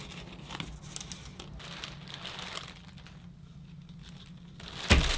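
Sandpaper sheet rustling and crinkling while glue is brushed onto its back and it is pressed onto a sanding block, with soft scratchy brush strokes over a faint steady hum. It gets suddenly louder about five seconds in.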